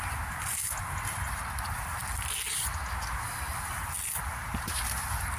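Grass being pulled and torn up from the turf: four short rustling tears, about a second and a half apart, over a steady low rumble.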